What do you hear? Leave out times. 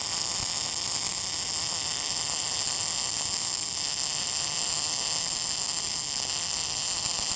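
Gas-shielded MIG welding arc from a Tenya NBC 288 welder laying a continuous bead on 6 mm steel plate, a steady hiss throughout.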